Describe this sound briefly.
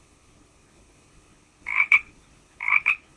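Recorded frog croaking: a run of about four short croaks, some doubled.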